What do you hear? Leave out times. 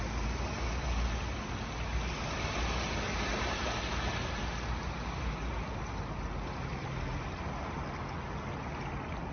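Small waves lapping onto a shallow sandy beach: a steady wash of surf with gentle swells as each wave runs up and retreats, over a low rumble.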